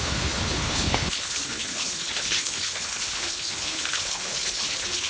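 Water dripping off a rock overhang in a fine, irregular patter of drops splashing on the rock below. Before it, a low rumble cuts off suddenly about a second in.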